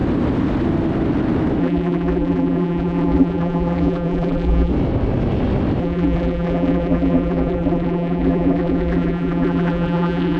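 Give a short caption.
An engine running steadily.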